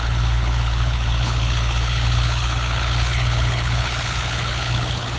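Farm tractor's diesel engine running steadily with a low hum as it pulls a field cultivator under load, easing slightly about four seconds in.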